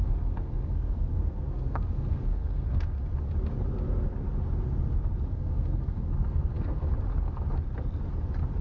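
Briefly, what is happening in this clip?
Low, steady rumble of a car's engine and tyres heard from inside the moving car.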